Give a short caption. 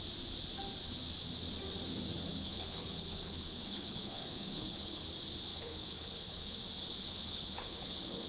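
Cicadas droning in the trees.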